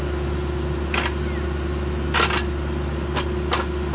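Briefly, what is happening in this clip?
Excavator engine and hydraulics running with a steady hum.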